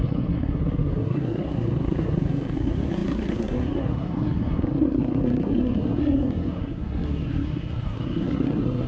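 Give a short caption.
Enduro dirt bike engine running hard and revving up and down as the bike is ridden over a rough, twisting forest trail, with clattering from the bike over the ground.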